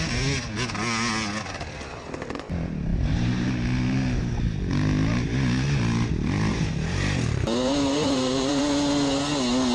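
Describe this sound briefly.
Dirt bike engine revving hard under load on a steep, rocky hill climb, the pitch rising and falling as the throttle is worked.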